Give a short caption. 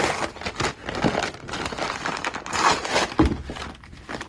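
Paper and tissue-paper wrapping being torn open and crumpled by hand as a wrapped book is unwrapped layer by layer. It makes an irregular, continuous rustle.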